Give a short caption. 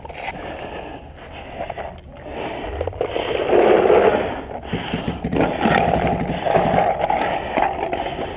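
Tippmann A5 paintball marker firing.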